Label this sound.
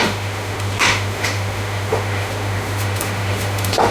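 plastic bottle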